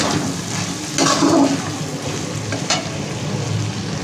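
Brinjal frying in oil in a metal wok: a steady sizzle, with a metal spatula scraping the pan about half a second, a second and a half and two and a half seconds in. The sound drops out briefly near the end.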